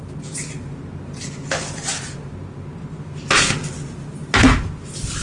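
Cardboard game boards being handled and set down on the table: faint rustling, a sliding swish about three seconds in, then a soft thud a second later.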